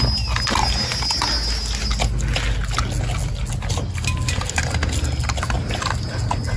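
A dog eating dry kibble from a tray: faint, irregular crunching and clicking as it chews the pellets, with one louder crunch about half a second in.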